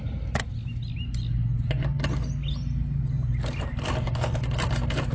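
Scattered metallic clicks of hand tools being handled, thickening into a quick run of clicks near the end as a worn Snap-on ratchet and socket are fitted onto a lug nut. Birds chirp faintly now and then over a steady low hum.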